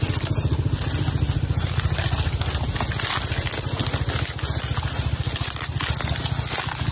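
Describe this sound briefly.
Hissing spray from a power sprayer's hose nozzle over the steady drone of the sprayer's small Robin 3.5 petrol engine.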